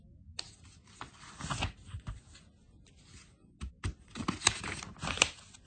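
Glossy paper catalogue pages being turned and handled by hand: a run of paper rustles and swishes, the two sharpest close together past the middle.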